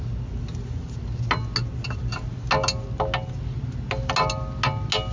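Metal clinks and light ringing pings from a Subaru Legacy's rear parking brake shoe and its return spring being handled and set against the brake backing plate. A few scattered clicks come first, then a run of sharper, louder pings near the end.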